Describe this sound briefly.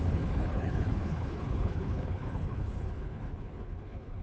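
Softronic Transmontana electric locomotive running light, with no train behind it, passing close by.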